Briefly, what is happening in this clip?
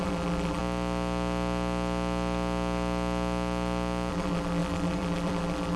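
Steady electrical hum, a constant buzz with many evenly spaced overtones that does not change.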